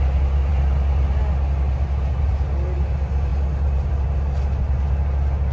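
Steady low rumble of a Higer coach's engine and tyres, heard from inside the cabin while cruising on a motorway.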